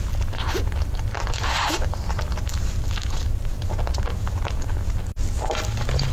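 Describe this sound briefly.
Close-miked mouth sounds of someone biting into and chewing cream puffs topped with cream and blueberries: irregular soft smacks and small crunches scattered throughout, over a steady low hum.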